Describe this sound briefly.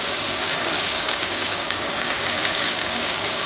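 Beef roast sizzling steadily as it sears in hot fat in a stainless steel roasting pan, with a few faint clicks from the metal tongs turning it.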